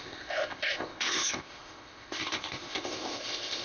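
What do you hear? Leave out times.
A few clinks and knocks of utensils and food against a stainless steel sauté pan on a gas hob.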